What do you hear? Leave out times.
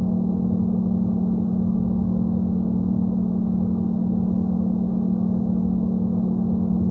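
A steady, unchanging low drone with a rough hum beneath it, from the ambient soundtrack of an experimental film.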